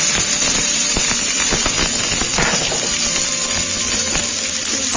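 Chopped spring onions sizzling in hot vegetable oil in a frying pan: a steady hiss with a dense run of small crackling pops.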